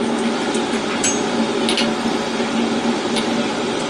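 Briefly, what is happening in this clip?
China teacups set down on their saucers and metal teaspoons laid in them: a scatter of light porcelain clinks.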